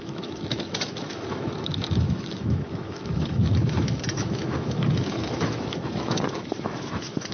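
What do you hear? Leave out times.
Mountain bike descending fast on a dirt singletrack: a steady crackle and rattle of tyres over dirt and dry leaves.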